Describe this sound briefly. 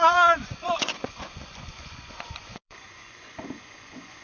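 Men yelling in alarm.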